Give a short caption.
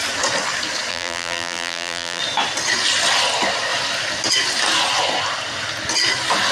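Beef heart and kidney pieces frying in oil in a metal kadhai, with a steady sizzle, while a steel ladle stirs and scrapes them, giving irregular scrapes and clinks against the pan. This is the bhuna stage, browning the meat with salt and garlic-ginger paste.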